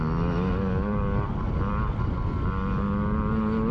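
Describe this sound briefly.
Yamaha PW50's small 49cc two-stroke single being ridden hard. Its pitch climbs under throttle and drops off several times over the stretch, as it goes on and off the gas. Wind rushes steadily across the onboard microphone.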